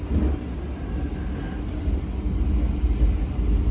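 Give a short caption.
Bernina Express train running on the metre-gauge Bernina line, heard from inside a carriage as a steady low rumble.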